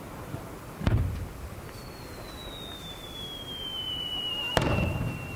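Fireworks display: two aerial shells burst with loud booms, about a second in and near the end, each with a rumbling tail. Between them a long thin whistle slowly falls in pitch.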